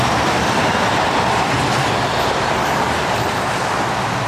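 A small car running on pavement, its engine and tyres steady and slowly fading as it slows to pull over.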